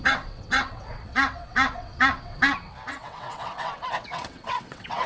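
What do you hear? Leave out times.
Geese honking.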